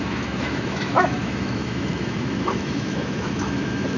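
Dogs at rough play: one short, sharp bark about a second in and a fainter one later, over a steady background hiss.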